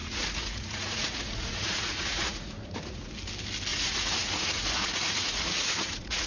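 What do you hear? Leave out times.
Cardboard boxes handled with light taps and scrapes.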